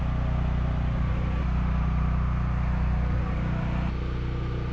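An engine aboard a fishing boat running steadily at constant speed, a low even drone. It shifts and becomes a little quieter about four seconds in.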